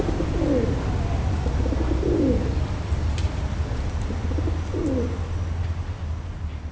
Zaloggou, Corfu, Greece - Leonida Vlachou Square - Πλατεία Λεωνίδα Βλάχου
A flock of pigeons. In the background cars from the nearby street.